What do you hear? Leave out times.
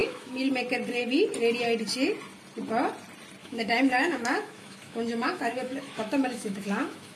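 A person talking in bursts in Tamil over a pan of gravy sizzling faintly on the stove.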